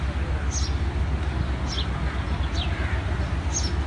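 Small bird giving short, high chirps that drop sharply in pitch, roughly one a second, over a steady low rumble.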